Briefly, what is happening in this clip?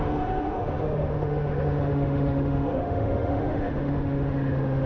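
Sport motorcycle engine heard from the rider's seat, accelerating through the gears. Its pitch climbs in long sweeps and drops sharply at each shift.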